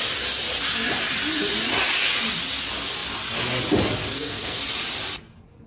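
A loud, steady hiss of rushing air or spray that cuts off sharply about a second before the end, with a small knock about three and a half seconds in.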